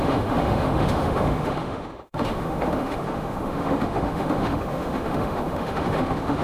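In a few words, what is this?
background noise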